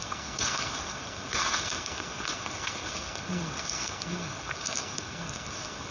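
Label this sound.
branches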